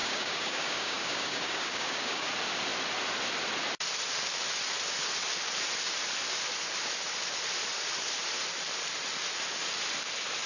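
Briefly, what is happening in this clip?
Muddy floodwater from an overflowing stream rushing down a street in a torrent: a loud, steady rush of water.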